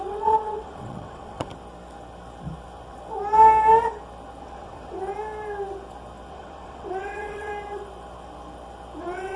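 A cat meowing repeatedly: five drawn-out meows a couple of seconds apart, each rising and then falling in pitch, the loudest about three and a half seconds in.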